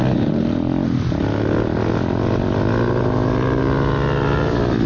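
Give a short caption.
Small four-stroke single-cylinder engines of SSR 110cc and 125cc pit bikes running together while riding, the engine note rising and falling with the throttle.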